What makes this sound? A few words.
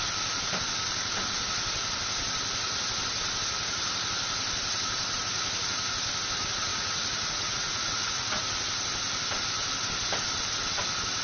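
band saw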